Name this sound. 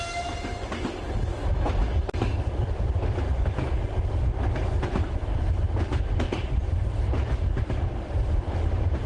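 train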